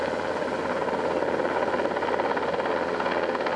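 NH90 military helicopter flying overhead: the steady, rapid chop of its four-blade main rotor.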